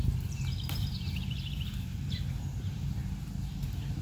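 Outdoor background noise: a steady low rumble of wind on the microphone, with one sharp click about a second in and faint high chirps in the first half.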